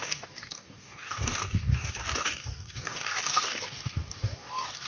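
Shallow lake water splashing and sloshing around legs wading among lily pads, in irregular surges with low swishes. Near the end comes a short high call that rises and falls in pitch.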